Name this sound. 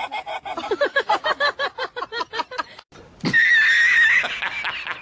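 laughter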